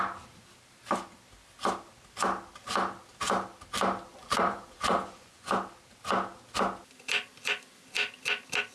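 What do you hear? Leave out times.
Chef's knife striking a wooden cutting board as vegetables are cut.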